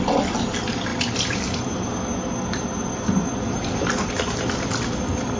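Water dripping and splashing: a steady wash with scattered sharp drops.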